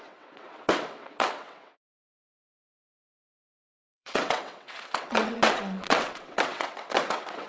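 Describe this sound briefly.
Fireworks rocket crackling: a dense run of sharp, irregular pops and cracks.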